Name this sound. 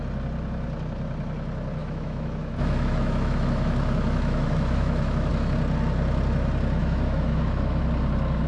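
tractor engine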